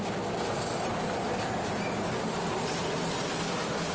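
Peter Witt streetcar rolling along street rails: a steady, even noise without breaks, mixed with passing car traffic.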